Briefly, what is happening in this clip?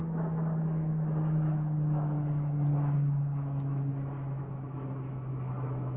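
An aircraft flying over.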